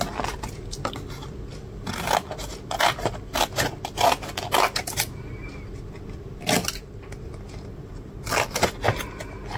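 Small scissors snipping through folded book paper: a series of separate, sharp snips at irregular intervals, with paper handled between cuts.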